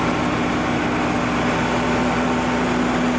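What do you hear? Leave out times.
Mazak IVS-200 CNC vertical turret lathe running under power.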